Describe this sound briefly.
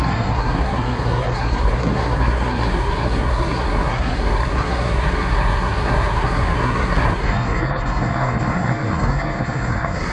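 Diesel semi-truck engine idling with a low, steady drone.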